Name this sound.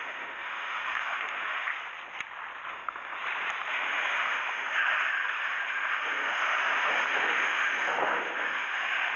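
ocean waves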